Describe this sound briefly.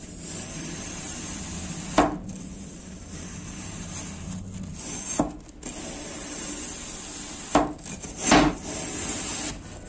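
Corrugated metal blade pushed down again and again through a block of kinetic sand.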